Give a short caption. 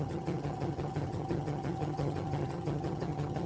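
Computerized embroidery machine stitching a design, its needle chattering at a fast, even rate over a steady motor hum.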